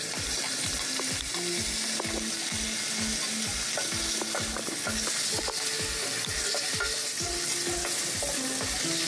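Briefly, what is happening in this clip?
Chopped beef sausage frying in hot oil in a pan with a steady sizzle, stirred and scraped with a wooden spatula.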